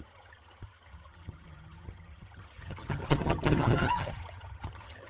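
Small river running steadily. A loud rushing burst of noise with a deep rumble comes about two and a half seconds in and lasts under two seconds.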